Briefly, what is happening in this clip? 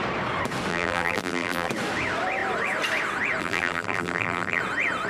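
A car alarm warbling rapidly up and down over steady background noise.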